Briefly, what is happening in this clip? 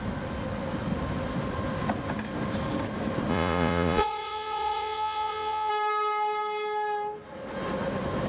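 2TE116 diesel locomotive sounding its horn in two long steady blasts.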